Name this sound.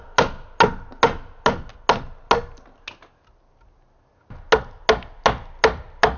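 chisel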